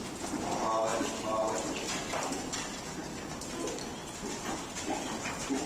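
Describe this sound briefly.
A horse's hoofbeats on the sand footing of an indoor arena as it trots and canters.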